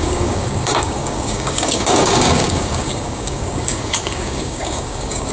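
Grey plastic model-kit sprues being handled, a few sharp clicks as they knock against each other and the cutting mat, with a short rustle about two seconds in.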